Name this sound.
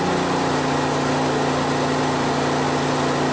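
generator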